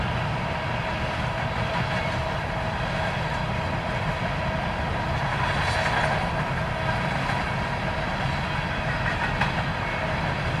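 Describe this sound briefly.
Coal hopper cars of a freight train rolling past, a steady rumble and rattle of steel wheels on the rails.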